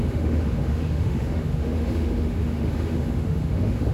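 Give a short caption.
Steady low drone of a passenger ferry's engine under way, with wind buffeting the microphone.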